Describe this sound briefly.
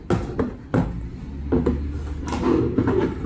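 Plastic desk phone being handled and turned over on a table: a string of irregular light knocks and clicks from its casing, antenna and handset.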